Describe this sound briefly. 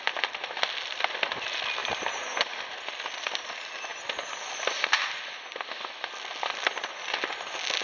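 New Year's fireworks, firecrackers and rockets, going off all at once.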